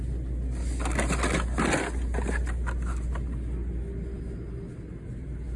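Hot Wheels blister cards, plastic bubbles on cardboard backers, crackling and clicking as one is drawn out of the cardboard shipping case, with a run of crackles about a second in and the loudest snap near two seconds. A steady low hum sits behind it.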